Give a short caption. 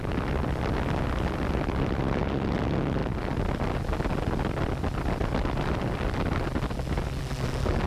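Drone's motors and propellers running steadily in flight, a continuous buzzing hum, with wind buffeting the microphone.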